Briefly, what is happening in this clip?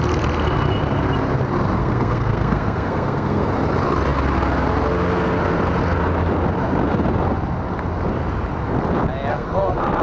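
Steady rush of wind and road noise on a bicycle-mounted action camera riding downhill, with motor traffic running alongside.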